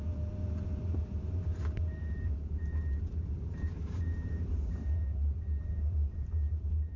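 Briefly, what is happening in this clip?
Komatsu PC200 excavator's diesel engine running steadily with a deep rumble.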